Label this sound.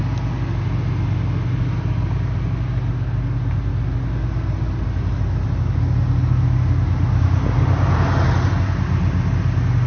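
truck engine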